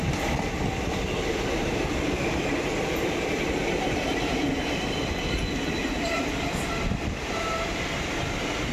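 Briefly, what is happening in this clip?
Passenger coaches of an express train rolling past at speed: a steady rumble of steel wheels on the rails, with louder clatters of wheels over rail joints now and then.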